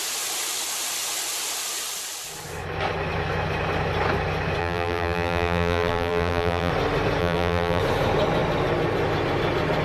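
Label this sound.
truck engine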